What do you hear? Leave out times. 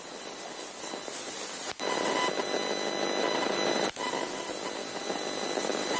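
Steady hiss of noise from a live outside-broadcast audio link.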